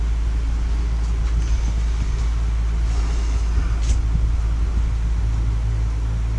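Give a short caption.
Electric pedestal fan running with a steady low hum, and scattered light clicks and taps as seals are worked onto a steel hydraulic ram gland held in a bench vice.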